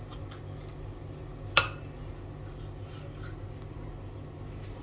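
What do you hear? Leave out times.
A plastic measuring scoop handling cookie dough in a glass mixing bowl: two sharp knocks.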